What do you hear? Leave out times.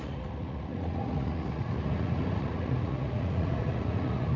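Inside a NABI 40-SFW transit bus, its Cummins ISL9 diesel engine drones steadily.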